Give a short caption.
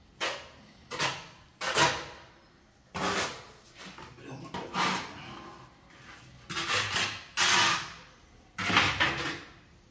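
Irregular knocks and scrapes of hand tools on masonry and rubble during renovation work, with denser runs of scraping at a couple of points.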